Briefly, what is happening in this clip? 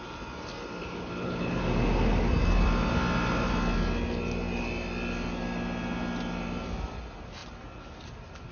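Outdoor central air-conditioner condenser running: a steady compressor hum under fan noise.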